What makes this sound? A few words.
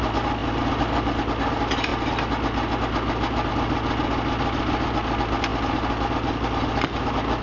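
snowmobile engine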